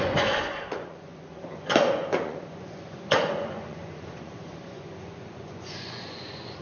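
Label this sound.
barbell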